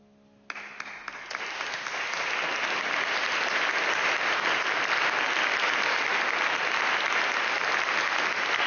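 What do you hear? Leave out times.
A piano's final chord dies away.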